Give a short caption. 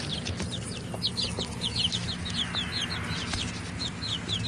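Young chickens peeping: runs of short, high chirps repeated one after another.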